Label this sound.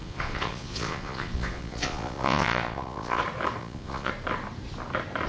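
cat toy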